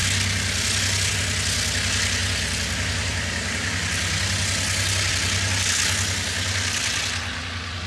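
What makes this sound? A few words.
diesel locomotive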